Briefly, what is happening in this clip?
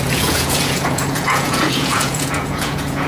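A Rottweiler puppy and a larger young Lab-Rottweiler cross playing tug of war with a rope toy on paving: scattered scuffles and short clicks of paws and claws on the pavers as they pull.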